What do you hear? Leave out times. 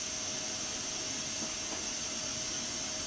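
Pressure cooker's weighted pressure valve venting steam in a steady hiss while the pot is held at full pressure. A faint steady tone runs under the hiss.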